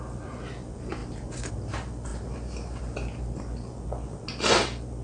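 A man biting into and chewing a southern-fried coated haggis, neeps and tatties patty: quiet mouth sounds with small crisp clicks. A short, louder burst of noise about four and a half seconds in.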